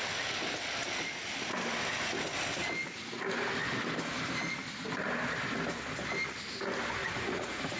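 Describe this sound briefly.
Automatic cap assembly machine running.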